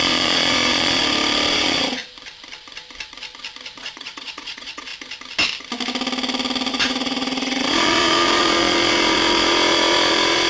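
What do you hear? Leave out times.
Bulkon hermetic refrigerant compressor, opened up and running dry with no oil as it is run to destruction: a loud, steady mechanical hum.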